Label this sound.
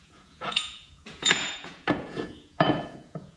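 milling machine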